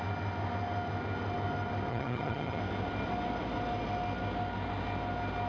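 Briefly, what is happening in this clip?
KiwiRail DFT-class diesel-electric locomotive hauling a passenger train past: a loud, steady engine drone with a pulsing low throb and a whine.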